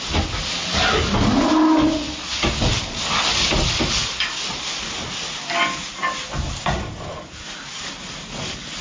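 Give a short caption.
Young beef bulls being driven through a barn: irregular shuffling, knocks and rustling.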